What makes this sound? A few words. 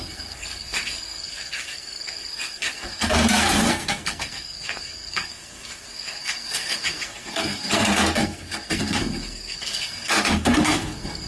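wood knocks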